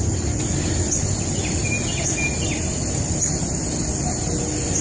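Woodland ambience: a steady high insect drone with a short high chirp repeating about once a second and a few faint higher-pitched peeps, over a low rumble.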